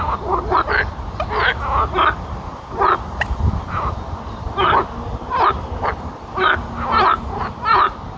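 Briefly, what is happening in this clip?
Several frogs croaking in a chorus.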